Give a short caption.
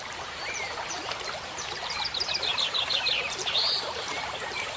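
Small stream trickling steadily.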